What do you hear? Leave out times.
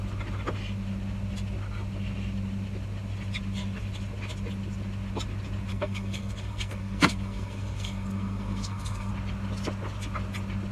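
Close-miked eating sounds: chewing and mouth noises of someone eating salad.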